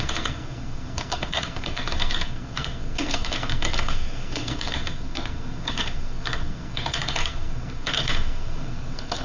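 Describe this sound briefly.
Typing on a computer keyboard: short bursts of rapid key clicks with pauses between them.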